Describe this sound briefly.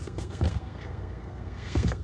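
A cardboard tarot deck box being handled and opened on a table: a few soft knocks and thuds as it is turned and set down.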